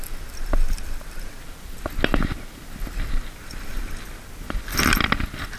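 Low wind rumble on the microphone with scattered sharp clicks and knocks, the loudest about two seconds in and a quick cluster of them around five seconds.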